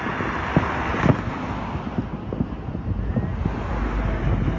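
A car driving past on a street at night: tyre and engine noise swells and fades over the first two seconds. After that, a low wind rumble on the microphone and a few scattered sharp clicks.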